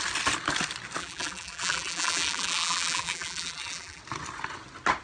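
Plastic shrink wrap being torn and crinkled off a Blu-ray case, in irregular bursts of rustling, then one sharp click about five seconds in.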